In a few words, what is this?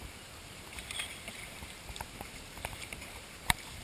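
splash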